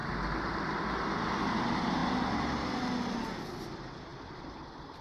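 Scania F113 city bus driving past close by, its front-mounted 11-litre six-cylinder diesel running under way, growing louder to a peak about two seconds in and then easing off as it goes by.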